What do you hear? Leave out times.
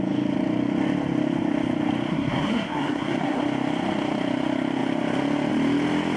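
Quad bike (ATV) engines revving up and down as the quads churn through deep mud.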